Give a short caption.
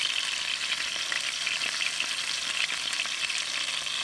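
Beef steak frying in hot fat in a square frying pan, a steady sizzle with many small pops and spits; vegetables laid into the pan beside it sizzle along with it.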